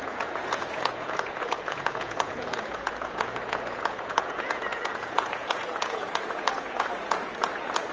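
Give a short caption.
Audience applauding steadily, with many individual hand claps standing out.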